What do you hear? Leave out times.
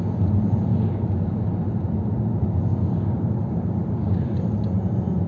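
Steady low rumble of road noise inside a moving car's cabin, from tyres and engine at highway speed.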